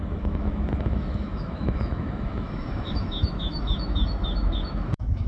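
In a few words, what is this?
bird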